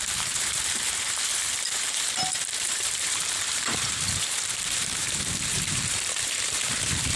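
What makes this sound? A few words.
hammer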